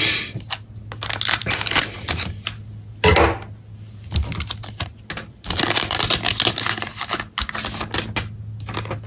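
Plastic trading-card pack wrapper crinkling and crackling in the hands as the pack is handled and opened, in irregular bursts with one sharp crack about three seconds in and a busy run of crinkling near the end.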